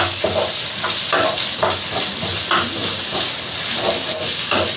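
Pounded onions sizzling in a frying pan as a spatula stirs them, with irregular scrapes and taps of the spatula against the pan.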